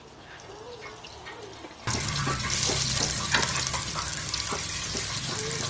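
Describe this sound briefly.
Cauliflower fritters frying in hot oil in an enamel pan.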